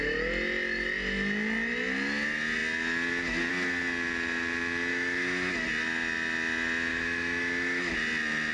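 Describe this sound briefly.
Motorcycle engine on a full-throttle drag-strip run.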